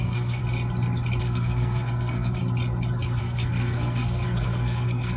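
Aquarium filter pump humming steadily at a low pitch, with faint trickling of water.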